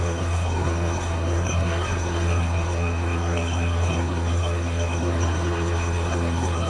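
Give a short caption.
Truck-mounted borewell drilling rig running steadily while drilling, its engine-driven machinery giving an even, deep hum with a constant rush as mud, water and cuttings are blown out of the borehole.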